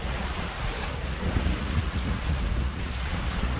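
Wind buffeting the microphone over small waves breaking and washing across a concrete shore: a steady, gusty rumble with a hiss of surf on top.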